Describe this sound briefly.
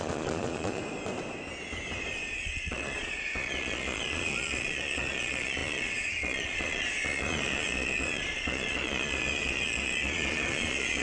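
Fireworks display.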